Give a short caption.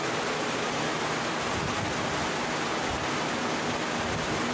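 Steady, even hiss of background noise with no voices.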